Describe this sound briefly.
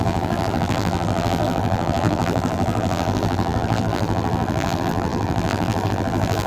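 Two-wheel power tiller's engine running steadily under load as it churns through flooded paddy mud, slowly fading as the tiller moves away. It is on a trial run after repair.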